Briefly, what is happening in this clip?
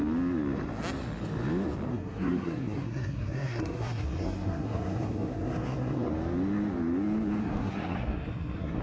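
2021 KTM 250 SX-F's single-cylinder four-stroke engine under hard riding on a motocross track, its pitch repeatedly rising and falling as the throttle is opened and chopped through the turns.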